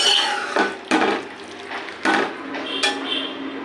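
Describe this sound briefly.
A metal cooking utensil clanking and scraping against a metal karai as the ingredients are stirred.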